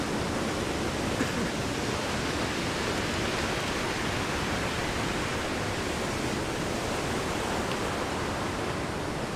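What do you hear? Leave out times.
Steady rushing of a waterfall falling down a coastal cliff onto a beach, mixed with ocean surf.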